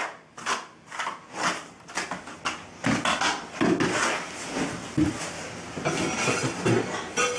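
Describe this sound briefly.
Square-notched steel trowel scraping and spreading thinset mortar over a floor.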